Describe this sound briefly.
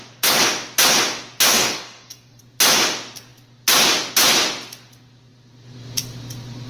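Diamondback Sidekick nine-shot revolver firing .22 Magnum in rapid double action.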